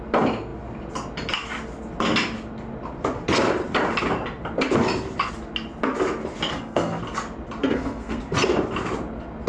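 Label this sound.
hand tools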